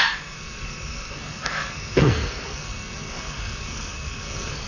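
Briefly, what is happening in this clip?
A steady, motor-like electric hum, broken by a few short low sounds that drop in pitch.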